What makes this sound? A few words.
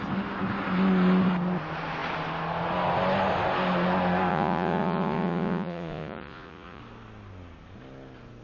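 rally car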